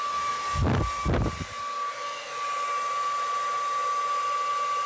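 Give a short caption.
Handheld blow dryer running steadily: airflow noise with a constant high whine.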